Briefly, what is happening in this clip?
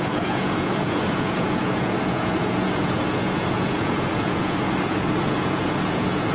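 Case backhoe loader's diesel engine running steadily as it digs a trench, a dense loud mechanical noise.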